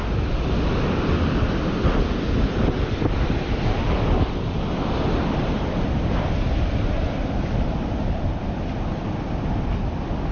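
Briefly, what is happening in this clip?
Ocean surf breaking steadily on a sandy beach, with wind buffeting the microphone.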